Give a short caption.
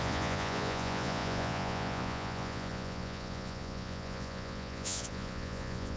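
Ford Transit Connect van's engine running at low speed as the van rolls slowly up and comes to a stop, with a steady low hum.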